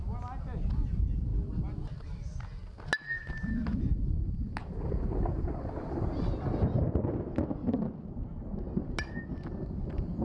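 Baseball bat striking pitched balls in batting practice: two sharp cracks about six seconds apart, each with a short ringing ping, over a steady rumble of wind on the microphone.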